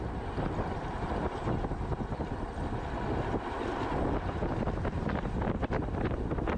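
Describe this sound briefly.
Wind buffeting the microphone while riding an e-bike: a loud, steady rumble.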